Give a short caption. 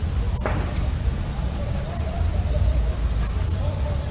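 Steady, high-pitched trilling chorus of insects such as crickets, with a low rumble underneath and a few faint bird chirps scattered through.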